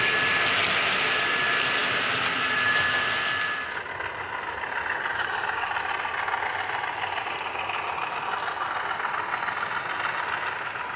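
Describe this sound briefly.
Model railway trains running on the track: a model freight train of car-carrier wagons rolls by with a steady high whine.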